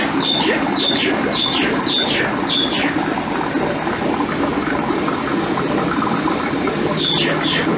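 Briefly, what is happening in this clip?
Steady bubbling and gurgling of water from an aquarium's air-driven sponge filters.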